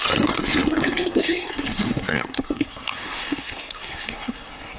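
Swimming-pool water splashing and bubbling around a camera dunked at and below the surface, with a swimmer's bubbles rushing past. There are many small crackles and pops, loudest in the first second.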